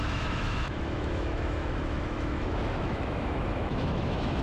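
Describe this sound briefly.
Loud, steady wind rushing and buffeting over the microphone of a camera moving at road-riding speed.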